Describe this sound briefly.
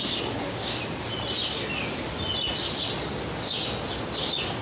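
A small bird chirping.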